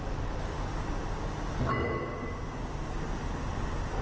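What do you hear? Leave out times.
Steady low mechanical rumble and hum of workshop machinery, with a few brief knocks.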